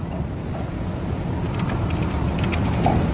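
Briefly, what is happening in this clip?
Hammer blows on steel during ship fit-up work. A steady low rumble slowly builds.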